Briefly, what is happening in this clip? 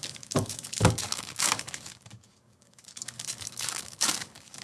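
Foil wrappers of Topps Chrome trading card packs being torn open and crinkled by hand, in repeated bursts of tearing and rustling with short pauses between.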